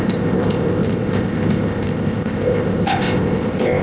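Hot water cornbread patties frying in hot oil in a skillet, a faint sizzle with small scattered crackles. A metal slotted spatula clicks against the pan twice, a little after three seconds in and again near four seconds.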